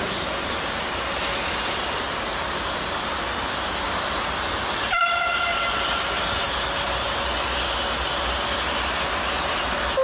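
Steady rumble of trains moving through a station track layout, with one short toot from an electric locomotive's horn about five seconds in, fading over a second or so. Just before the end a new steady tone begins.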